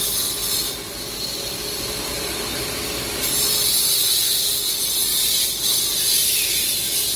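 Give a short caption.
Handheld power cutter grinding into an asphalt road surface with a high screech over a steady motor tone.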